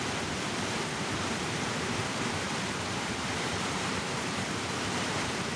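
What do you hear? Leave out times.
Steep rocky creek rushing and splashing down over boulders in a run of small cascades, a steady, unbroken rush of white water.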